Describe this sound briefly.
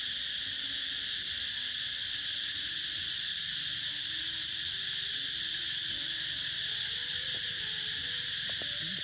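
A chorus of many cicadas calling together in the trees.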